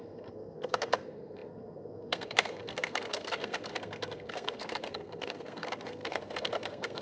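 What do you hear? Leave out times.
Typing on a Nubwo NK-30 rubber-dome (membrane) keyboard: a fast, continuous run of key clicks.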